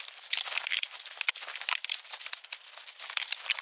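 Wooden beehive frames being slid into and pushed together in a national deep hive box: an irregular run of short dry scrapes and light clicks of wood on wood.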